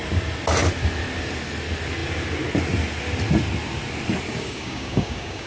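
Footsteps on wooden deck boards, a few soft thumps, with one sharp wooden knock about half a second in.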